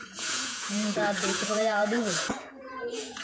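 Buffalo milk being poured from a steel bowl into a hot kadhai of fried masala, a hissing splash for about two seconds that stops with a sharp click. A voice is heard over it.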